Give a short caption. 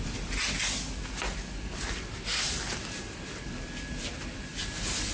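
Footsteps scuffing along a dirt and grass path, a few irregular steps and rustles.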